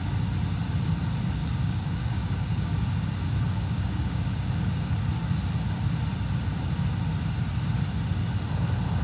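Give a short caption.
Steady low mechanical hum of a running machine, even in level throughout.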